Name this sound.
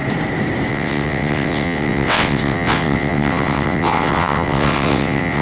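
boiling pot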